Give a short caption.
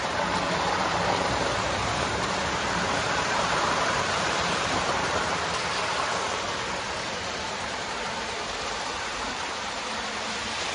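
Lionel O-gauge toy trains rolling on the track, a steady rushing rumble of wheels and motors that swells and fades several times as the trains pass close by.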